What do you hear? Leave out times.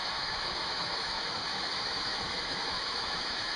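Marx tinplate toy trains running on metal three-rail track: a steady whir of wheels and small electric motors that does not change.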